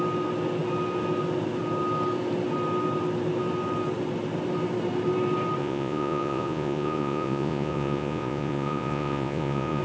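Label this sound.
backup alarm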